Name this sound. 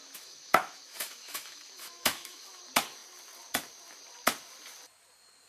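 snaps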